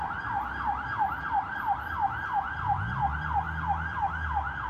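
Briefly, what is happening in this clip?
Emergency vehicle siren over traffic noise.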